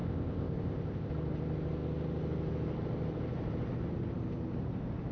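Diesel engine of a 1984 Peterbilt 362 cabover truck running steadily with road noise as the truck rolls, its engine note easing off about four and a half seconds in.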